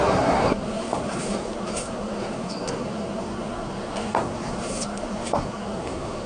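Kitchen sounds: a rushing noise that cuts off suddenly about half a second in, then a few light, sharp clinks and taps of utensils against dishes over a faint steady hum.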